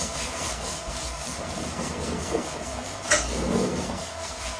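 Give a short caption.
Rustling and crinkling handling noises.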